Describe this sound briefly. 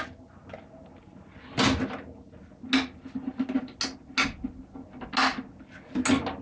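Irregular plastic clicks and knocks from a blender's jug being pressed, twisted and reseated on its base and its lid pushed down, a dozen or so over the span; no motor runs, as the blender will not start.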